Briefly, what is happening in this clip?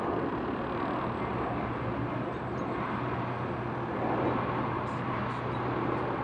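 Outdoor city ambience: steady traffic noise with faint, indistinct voices.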